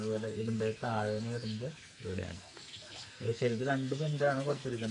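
A person talking, with faint water trickling from the grow bed's PVC drain pipe into the fish tank underneath.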